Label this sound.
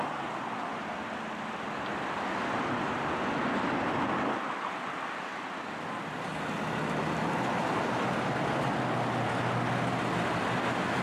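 traffic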